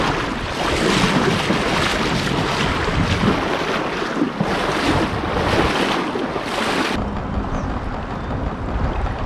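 Shallow river water rushing and splashing around a kayak hull as it is towed upstream through a riffle, with surging swishes and wind on the microphone. About three quarters of the way in it cuts to a quieter, duller wash of water with a low wind rumble.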